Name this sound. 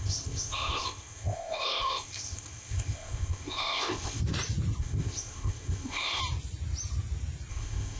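animal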